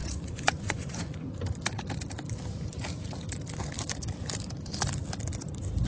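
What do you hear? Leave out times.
Irregular clicks and rustling of a plastic Blu-ray case being handled and worked open, over a low handling rumble on the microphone.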